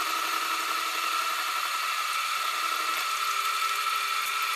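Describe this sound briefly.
A few faint clicks.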